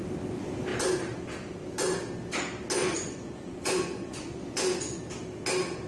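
Zanasi industrial printhead solenoid valves clicking sharply about once a second over a steady machine hum, as a valve is set while it cycles.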